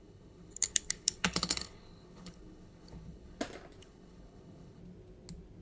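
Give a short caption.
Small hand cutters snipping the thin 3D-printed resin casting columns off a scale-model undercarriage leg.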